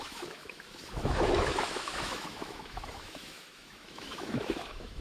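Water sloshing and swishing in two swells, a longer one about half a second in and a shorter one near the end.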